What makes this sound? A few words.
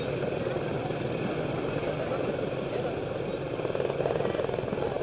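motorcycle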